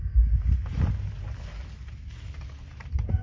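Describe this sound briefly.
Birds calling.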